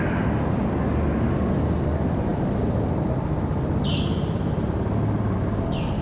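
Go-kart running at speed, heard from on board, with its steady low drone. Two short high squeals about three and a half and five and a half seconds in, as the tyres scrub through corners.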